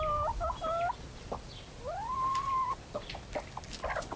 Evening recording of Chickens inside a Chicken Pen at Falatados village made by the soundscape team of E.K.P.A. university for KINONO Tinos Art Gathering.
Tinos, Greece, July 2018